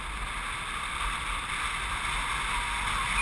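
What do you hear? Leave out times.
Wind noise from the airflow of a paraglider in flight rushing over the camera's microphone.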